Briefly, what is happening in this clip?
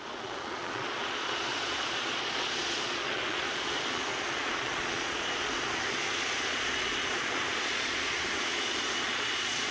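Airbus A330 taxiing slowly with its jet engines running, its wheel brakes squealing over the engine noise in thin high tones that come and go and shift in pitch.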